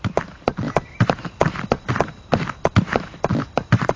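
Footsteps clicking on a pavement: a quick, even run of hard steps, several a second, with a second set of steps overlapping the first.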